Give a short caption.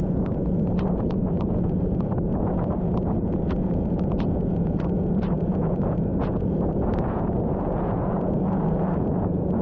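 Snowmobile engine running at a steady cruising speed, heard from a camera mounted on the sled, with scattered sharp clicks and knocks.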